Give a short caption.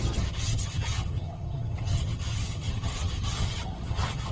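A solvent-dampened cloth rubbing over the faces of a new front brake disc, wiping off its protective anti-rust oil.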